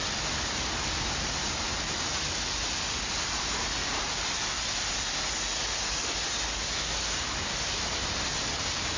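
Car-wash pressure wand spraying a foam-covered car: a steady hiss of spray with a low hum underneath.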